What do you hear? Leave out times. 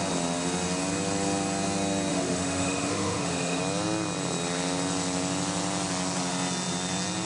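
OFM Hoist-700 quadcopter's motors and propellers running in a hover.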